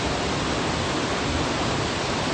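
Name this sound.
creek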